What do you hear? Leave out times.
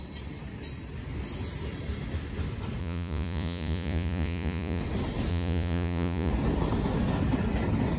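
Loaded freight tank cars rolling past close by, with a steady rumble and the clatter of wheels over the rails.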